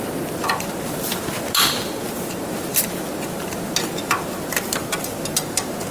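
A 13 mm wrench working on a knock sensor bolt: one sharp metal click about one and a half seconds in, then scattered light metal ticks.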